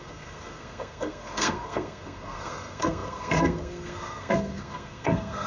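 A few short scrapes and clicks, spaced out, as a new rear brake pad is slid into the greased abutment clips of a Ford F-150's rear caliper bracket.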